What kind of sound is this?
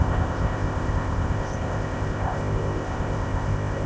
palafrugell campanes
church, dong, campanes, palafrugell, church-bell, bells, bell